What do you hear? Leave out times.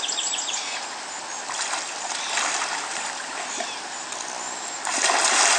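Water ambience around hippos in a muddy river.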